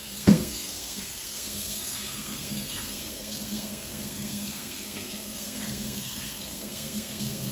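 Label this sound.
kitchen sink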